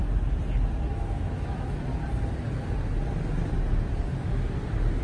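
Street traffic on a city road at night: motorbikes and cars passing, a steady rumble with no single event standing out.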